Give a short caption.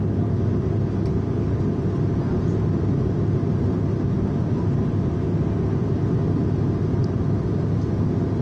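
Airliner cabin noise: a steady low drone of engines and rushing air, with a few faint steady tones above it and no change in level.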